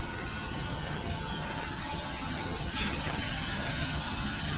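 Electric pet grooming clippers buzzing steadily as they shave a cat's fur, with one light click about three seconds in.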